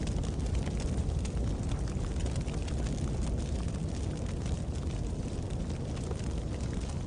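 A wooden barn burning in full blaze: a steady low rumble of the flames with dense crackling and popping throughout.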